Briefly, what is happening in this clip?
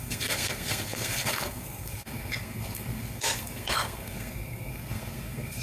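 Fritter batter frying in hot oil in a pan: a steady sizzle, with sharp knocks and scrapes of metal kitchen utensils as the fritters are turned.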